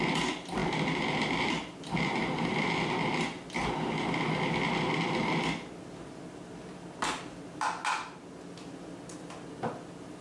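Food processor pulsed several times, its motor whining in bursts of one to two seconds as it cuts cold butter cubes into flour. Near the end come a few sharp plastic clicks as the lid and bowl are unlocked and lifted off.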